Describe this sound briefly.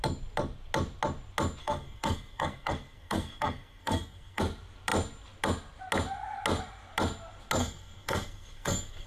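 Hammer blows on a wooden frame.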